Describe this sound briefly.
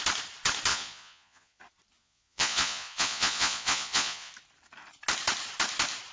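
Rapid gunfire from a 9mm Glock 17 pistol fitted in a Hera Arms Triarii carbine chassis.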